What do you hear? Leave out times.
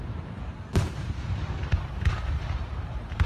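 Aerial firework shells bursting: a dozen or so sharp bangs at irregular intervals, some in quick pairs, over a steady low rumble.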